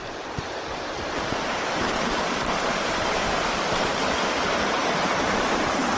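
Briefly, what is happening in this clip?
A mountain river rushing.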